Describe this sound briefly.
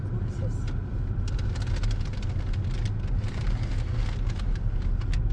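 A car's engine idling with a steady low rumble heard from inside the cabin.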